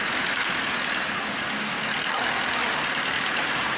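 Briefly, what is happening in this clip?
Steady hiss from a standing W-class steam locomotive during coaling of its tender, mixed with the machinery of a truck-mounted crane lifting a bulk bag of coal.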